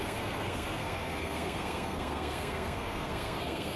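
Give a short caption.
Jet transport aircraft engines running: a steady noise with a deep rumble underneath.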